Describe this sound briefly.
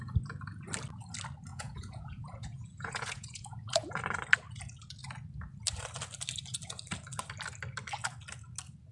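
Small waves lapping and splashing against a small boat's hull in irregular bursts, over a steady low rumble.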